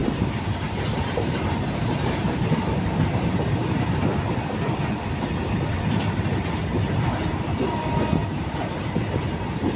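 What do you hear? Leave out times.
Long freight train of open-top box wagons rolling past close by: a steady rumble with the clickety-clack of wheels over rail joints.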